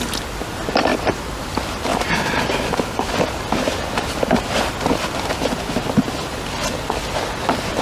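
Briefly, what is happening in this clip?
Hands mixing damp groundbait in a plastic bucket: irregular crunching and rustling.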